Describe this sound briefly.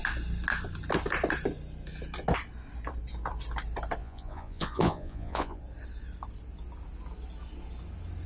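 Silicone pop-it fidget toys pressed with the fingers, the bubbles popping through with sharp little clicks.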